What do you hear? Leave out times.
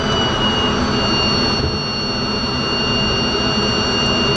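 An F-16 fighter's turbofan engine running, heard inside the cockpit as the jet rolls along the runway.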